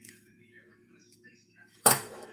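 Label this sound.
pliers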